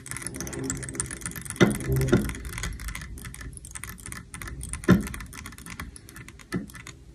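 Fly-tying thread being wrapped onto a hook from a bobbin holder: a faint, rapid run of fine ticks and clicks that stops about seven seconds in, with a few brief low bumps from handling, the loudest about five seconds in.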